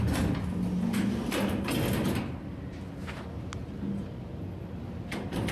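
Elevator doors sliding, a rumbling stretch of a couple of seconds over a low steady hum, followed by a single sharp click a little later.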